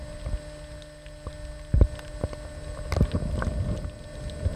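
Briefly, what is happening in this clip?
Sea water sloshing and bubbling as the camera moves at and under the surface, with many irregular knocks.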